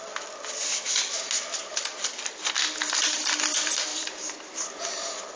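A sheet of paper being folded into a triangle by hand and creased, rustling with a flurry of quick crinkly ticks through the middle few seconds.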